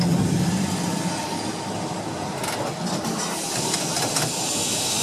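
Open-top tram running along the track, heard from on board: a steady rumble from the wheels and running gear, with a few clicks a few seconds in, and a hiss that grows near the end.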